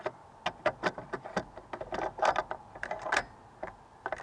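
Irregular small clicks and light knocks of a 40 mm airsoft tag round being handled and loaded into the breech of an airsoft cannon, with two sharper clicks about two and a half and three and a half seconds in.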